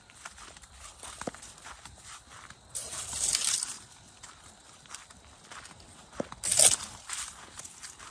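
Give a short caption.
Dry corn stalks and leaves rustling and crackling in irregular short bursts, with scattered footsteps. A faint steady high tone runs underneath.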